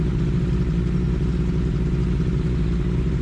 Sound effects > Other mechanisms, engines, machines
clip prätkä (15)
Motorcycle, Supersport, Ducati